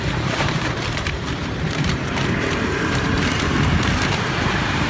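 Plastic snack bags crinkling and rustling as they are handled, with many short sharp crackles, over a steady low rumble of road traffic.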